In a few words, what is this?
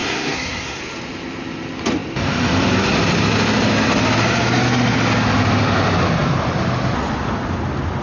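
van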